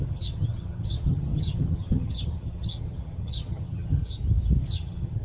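A bird calling with a short, downward-sliding chirp over and over, about two a second, over a low rumble.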